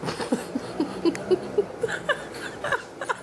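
Dogs play-wrestling: a quick string of short, squeaky yips that slide up and down in pitch, then a loud bark near the end from the German Shorthaired Pointer.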